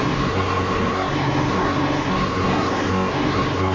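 Steady background hiss with a faint constant high tone and a low hum: the recording's own noise floor, with no other event.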